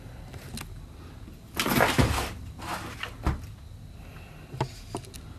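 Household clutter being handled and stepped through: a short scraping rustle about one and a half seconds in, the loudest sound, then several light knocks and clicks.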